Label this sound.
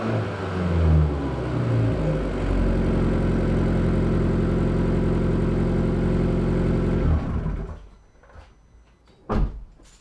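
car engine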